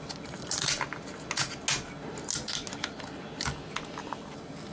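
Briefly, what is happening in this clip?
Close-up kitchen handling noises: a scattered run of short clicks, taps and rustles as tape is peeled off a stainless steel bowl and the bowls are lifted and moved.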